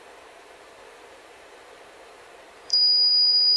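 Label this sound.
multimeter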